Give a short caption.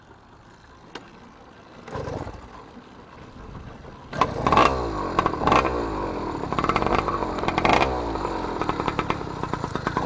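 Newly ported 47 mm iron-sleeve two-stroke motorized-bicycle engine with a jog-pipe expansion-chamber exhaust.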